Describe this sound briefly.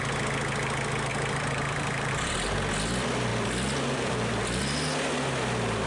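ISEKI 5470 tractor's diesel engine running at idle.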